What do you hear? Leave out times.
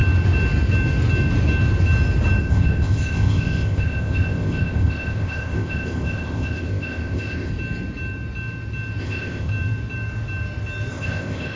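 Double-stack intermodal container train rolling past, its well cars making a steady, heavy low rumble on the rails with a faint, steady high whine over it.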